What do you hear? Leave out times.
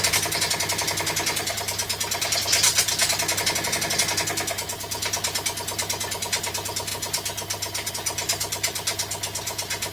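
Small single-cylinder oscillating steam engine built into a walking stick, running fast on steam from a model boiler, its exhaust giving a rapid, even ticking beat.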